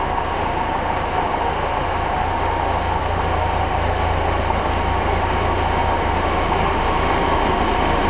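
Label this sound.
forklift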